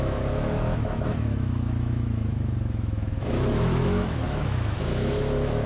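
Honda Foreman ATV's single-cylinder four-stroke engine running under throttle while riding. About three and a half seconds in, the engine note dips and then climbs again.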